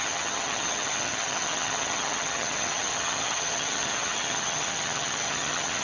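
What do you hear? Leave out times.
Steady background noise: an even hiss with a constant high-pitched whine running through it, and no distinct events.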